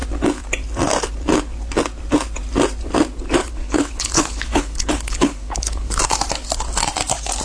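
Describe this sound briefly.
Chunks of ice coated in matcha powder being bitten and chewed close to the microphone.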